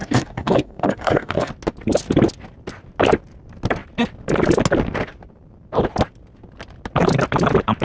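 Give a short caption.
Computer hardware being handled and taken apart by hand: irregular clicks and knocks of parts and a screwdriver, with stretches of scraping and rustling.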